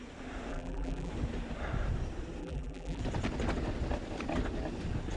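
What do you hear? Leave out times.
Mountain bike descending a dry dirt trail at speed: a low rumble of tyres and air, with the bike rattling and clicking over rough ground.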